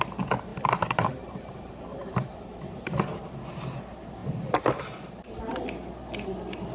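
Plastic toy handling: a quick run of light clicks and taps as figures and the clear plastic windshield are moved around in a toy limousine, with a few more taps later. About five seconds in, a low steady rumble begins, as the plastic limo's wheels roll across the wooden tabletop.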